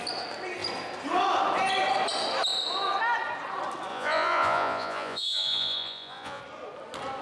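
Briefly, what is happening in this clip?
Basketball being dribbled and sneakers squeaking on a hardwood gym floor, with shouting voices echoing in a large gym.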